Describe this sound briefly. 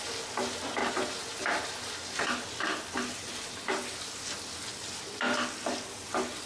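Wooden spatula stirring vegetable stuffing in a nonstick kadai, scraping and knocking against the pan in irregular strokes over a faint sizzle.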